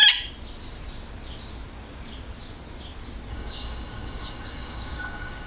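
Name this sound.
bird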